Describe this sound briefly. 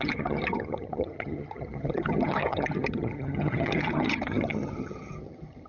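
Scuba regulator breathing underwater.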